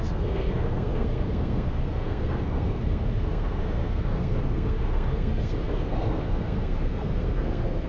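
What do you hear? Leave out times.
Steady road and wind noise inside a vehicle cabin at motorway speed: an even, unbroken low rumble with a hiss on top. There are a few faint, brief high ticks.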